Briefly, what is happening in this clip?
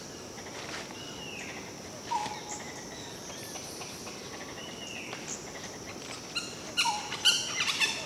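Outdoor ambience of wild birds calling.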